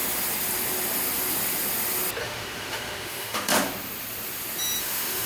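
Cuchen toaster oven door clacking once, sharply, about three and a half seconds in, over a steady low room hum, with a faint short beep about a second later.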